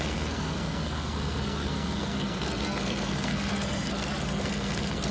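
Large diesel engine running steadily, a loud even drone with a low throb. It cuts off abruptly near the end, leaving a much quieter background.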